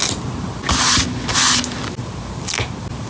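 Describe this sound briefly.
Close-up paper-crafting sounds: a grid-paper notebook is handled, a sticker is pressed and rubbed down on the page, and a pen-style craft knife scrapes and cuts along the paper.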